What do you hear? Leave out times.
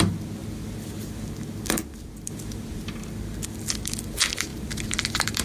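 Hand-handling sounds.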